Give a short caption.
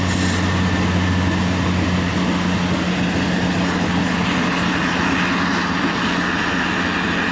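Deutsche Bahn class 640 (Alstom Coradia LINT 27) diesel railcar pulling away.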